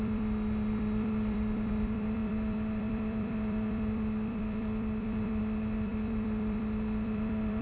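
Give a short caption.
Electric motor and propeller of a HobbyZone Champ RC plane running steadily with a constant whine, heard from a keychain camera on board the plane.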